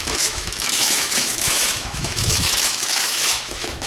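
Gift wrapping paper being torn and crinkled off a cardboard box by hand, in a run of ripping and rustling bursts.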